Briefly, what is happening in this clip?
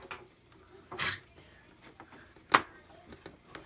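Hard plastic toy playset pieces clicking and knocking as they are handled and fitted together: a few scattered sharp clacks.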